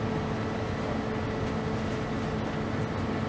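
Inside a moving couchette car of a night train: the steady rumble of the train running along the track, with a steady low hum underneath.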